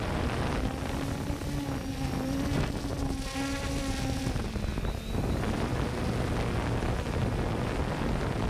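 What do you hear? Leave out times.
3DR Solo quadcopter's electric motors and propellers humming, heard from its own onboard camera, with wind noise.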